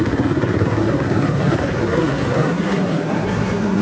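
A motor vehicle engine running steadily close by, with an even low pulsing. A second engine tone joins a little past halfway.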